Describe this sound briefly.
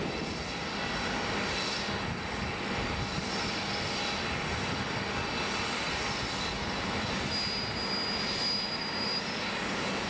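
Jet aircraft turbofan engines running steadily: a constant even rush with faint steady whining tones.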